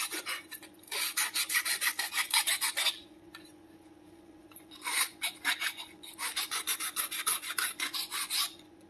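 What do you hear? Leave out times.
Flat metal hand file rasping across the edges of a red 3D-printed plastic part, a rough filing of the print.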